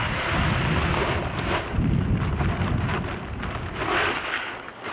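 Sand and gravel pouring from a bag into a cement mixer drum, a rushing hiss that swells and dies away near the end. A sharp knock comes right at the start.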